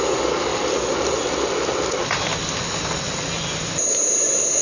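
Butane torch lighter hissing as it lights kindling in a small wood stove, over a steady background rush of rain. The torch hiss stops about four and a half seconds in, and there are a few brief clicks.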